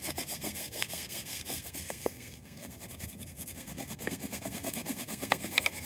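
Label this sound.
crayon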